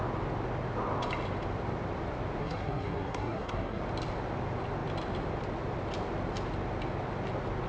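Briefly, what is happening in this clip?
Scattered light metallic clicks and ticks from parts being fitted by hand on a truck clutch booster during reassembly, over a steady hum.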